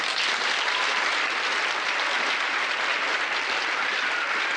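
Audience applauding steadily, a dense patter of many hands clapping; it starts suddenly and cuts off abruptly at the end.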